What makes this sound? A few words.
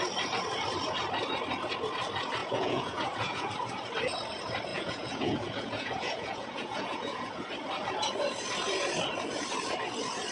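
lathe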